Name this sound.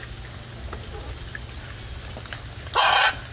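macaw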